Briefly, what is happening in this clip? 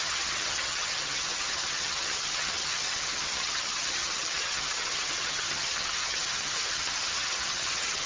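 Steady, even hiss of rushing water, unchanging in level, like rain or a nearby waterfall.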